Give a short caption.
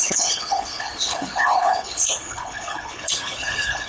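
Close-up chewing and lip-smacking of a mouthful of rice and fish offal, full of small wet mouth clicks.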